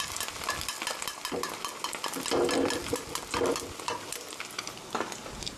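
Beaten eggs sizzling and crackling in hot oil in a nonstick frying pan while wooden chopsticks stir and push them about. The crackle thins out and gets quieter toward the end.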